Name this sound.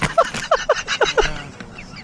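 man laughing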